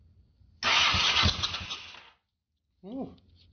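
A 1984 Honda Shadow 700's V-twin is turned over on its starter for about a second and a half, cutting off suddenly. The front spark plug is out of its cylinder and grounded on the frame to check for spark.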